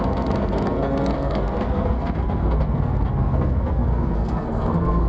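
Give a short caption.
BMW 325i E90 race car's straight-six engine under hard acceleration, heard inside the stripped cabin, its pitch climbing and dropping back at each upshift several times over. A few sharp clicks sound early on.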